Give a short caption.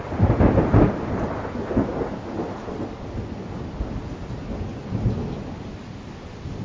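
Steady rain with a rolling thunderclap.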